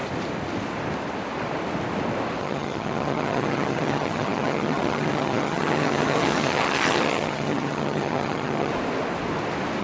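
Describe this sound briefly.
Steady rush of surf and wind buffeting the microphone at an ocean inlet.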